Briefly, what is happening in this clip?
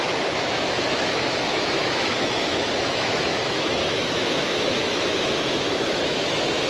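Mountain stream rushing.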